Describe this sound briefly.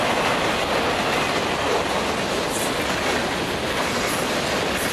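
Freight cars of a passing train rolling steadily by at close range: a continuous rumble and clickety-clack of steel wheels over the rail joints, with a few brief, sharp, high clicks.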